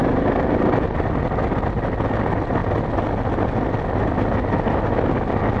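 Dual-sport motorcycle riding steadily along a gravel road: a constant low engine hum under a steady rush of wind and road noise on the helmet-camera microphone.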